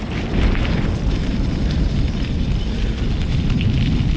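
Wind buffeting the microphone of a camera carried at a run, a heavy uneven rumble, with a few faint footfalls on pavement.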